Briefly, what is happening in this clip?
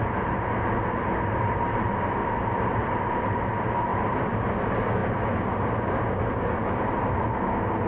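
Sapporo Municipal Subway 9000-series train with Hitachi IGBT-VVVF drive running at speed through the tunnel, heard from inside the car.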